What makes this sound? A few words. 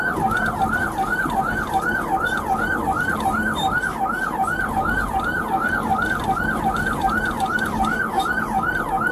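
police siren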